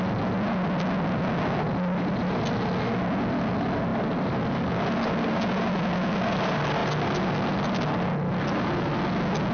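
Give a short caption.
Harsh noise performed live on a floor of effects pedals.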